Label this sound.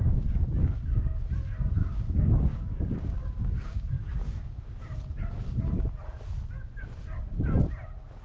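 beagle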